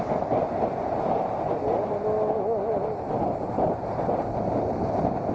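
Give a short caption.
Motorcycle engine running while riding along at a steady pace, with wind rushing over the microphone.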